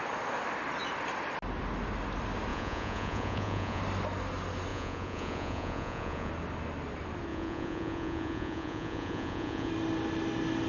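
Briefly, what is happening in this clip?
Street traffic: cars passing and idling.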